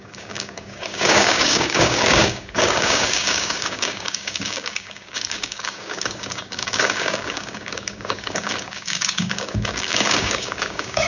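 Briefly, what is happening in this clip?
Plastic poly mailer bag crinkling and rustling as hands handle it and tear it open.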